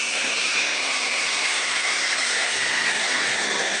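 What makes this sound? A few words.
gas turbine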